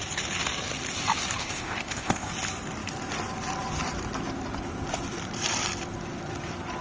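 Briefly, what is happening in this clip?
Outdoor ambience: a steady low rustle with scattered clicks and knocks.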